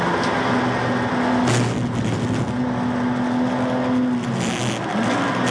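BMW Z4 Coupe race car's straight-six engine heard from inside the stripped cabin under load, its note holding steady, then dropping briefly about four and a half seconds in and climbing again. A short rush of noise cuts across it about one and a half seconds in.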